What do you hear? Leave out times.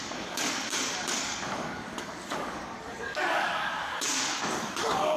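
A run of sharp smacks and thuds from blows landing in a wrestling ring, several coming in quick succession.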